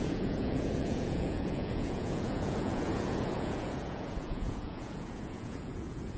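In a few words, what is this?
noise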